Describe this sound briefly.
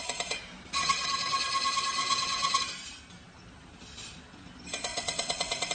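Steel rickshaw wheel rim spinning on a belt-driven lathe with a bearing roller pressed against it.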